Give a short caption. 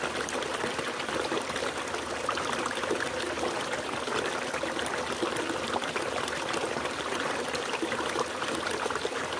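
A small waterfall, a narrow stream of water pouring into a shallow pool, splashing and bubbling steadily.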